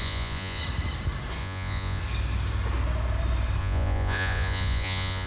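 Small birds chirping repeatedly in the background over a steady low hum, with a single sharp click near the end.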